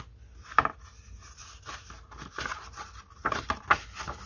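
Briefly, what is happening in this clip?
Paper pages of a picture book being handled and turned.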